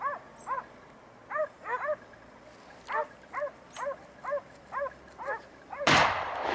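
Hunting dogs barking in a quick run of short yelps, working a wild boar in the brush. About five and a half seconds in, a single gunshot cracks out, the loudest sound, and rings on in a long echo.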